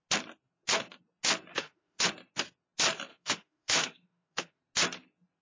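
Small hammer striking the end of an electric fan motor's steel shaft, about a dozen sharp blows at roughly two a second, each ringing briefly. The blows drive the shaft back through the squirrel-cage rotor, which had shifted along the shaft and was rubbing against the motor housing.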